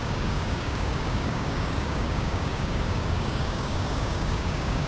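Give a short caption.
Waterfall pouring: a loud, steady rush of falling water that does not change.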